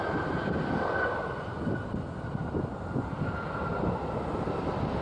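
Boeing 737-800 jet engines running as the airliner rolls fast along the runway: a rough rushing noise with a steady whine.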